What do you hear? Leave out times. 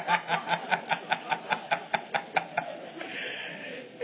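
Audience laughing at a joke.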